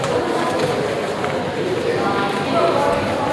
Binaural recording of walk thourgh I suppose the biggest room of Ermitage, with huge reverb and multiple languages reflections.
Sony PCM-D100, Soundman OKM
7 September, 15:24